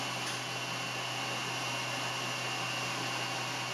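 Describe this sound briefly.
Wall-mounted electric hand dryer running, a steady loud blowing with a constant high whine and a low motor hum.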